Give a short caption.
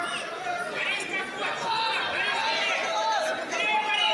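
Many overlapping voices from people around a wrestling mat, calling out and chattering throughout, in a large indoor hall.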